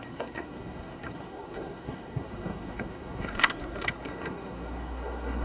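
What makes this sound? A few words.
vehicle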